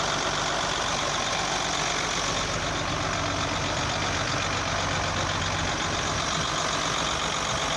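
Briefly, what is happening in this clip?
Diesel engine of a 1993 Ford L8000 dump truck idling steadily, heard up close under the tilted-open hood.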